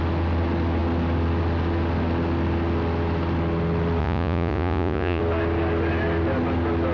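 Cessna 172's piston engine and propeller droning steadily, heard inside the cabin in flight: a loud, even hum with several held tones.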